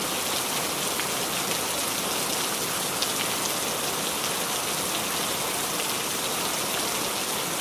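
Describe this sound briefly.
Steady rain, a dense even hiss with faint scattered drop ticks.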